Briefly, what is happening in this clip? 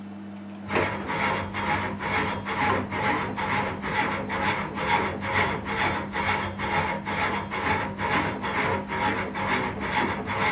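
Delta robot's 50 W AC servo motors and 50:1 harmonic reducers driving the arms in rapid back-and-forth moves.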